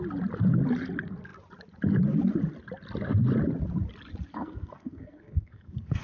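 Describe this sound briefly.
Muffled underwater sloshing and gurgling of water moving around a submerged phone's microphone, coming in uneven surges with swimming strokes.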